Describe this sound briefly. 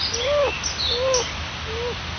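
A bird's soft, low coos.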